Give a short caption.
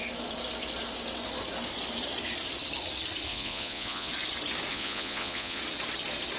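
Bacon sizzling in a frying pan on a small two-burner stove: a steady hiss.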